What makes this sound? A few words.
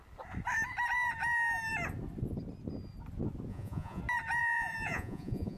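rooster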